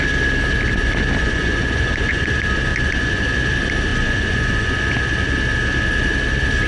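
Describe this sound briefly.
Helicopter turbine engine running while the helicopter sits on the ground, heard from inside the cabin: a steady high whine over a low rumble.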